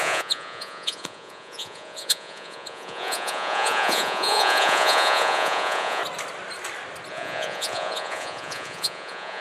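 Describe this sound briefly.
Basketball game sound from the court.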